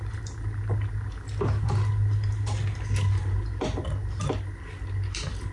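A few scattered light clicks and taps over a steady low hum.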